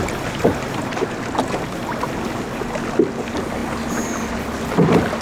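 Small waves lapping against a fishing boat's hull, with scattered light knocks and slaps. The loudest cluster comes about five seconds in.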